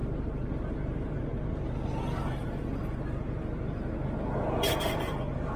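Steady engine and road rumble heard from inside a moving minibus taxi, with a short clatter of sharp clicks about four and a half seconds in.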